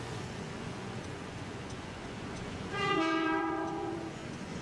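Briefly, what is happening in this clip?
Steam train running with a continuous rumble.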